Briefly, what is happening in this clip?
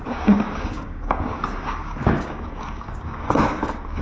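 Cardboard box being handled and opened by hand: irregular knocks and scrapes of the flaps and panels.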